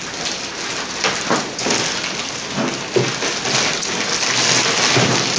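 Plastic wrapping crinkling and rustling as a computer tower is pulled out of its packing, with scattered small crackles and clicks.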